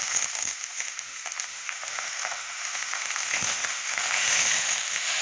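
Sliced onions frying in hot oil in a clay pot: a steady sizzle, with the small clicks and scrapes of a spatula stirring them against the pot.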